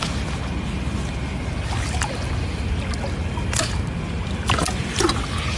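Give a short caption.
Water sloshing and splashing as alligators move in their pool.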